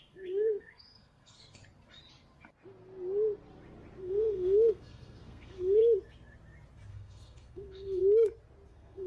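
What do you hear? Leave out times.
Recorded lure call of the punai walik fruit dove.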